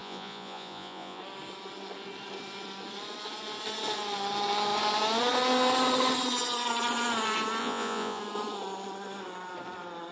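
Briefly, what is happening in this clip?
Radio-controlled Pro Boat Rockstar 48 catamaran running across the water, its brushless electric motor whining.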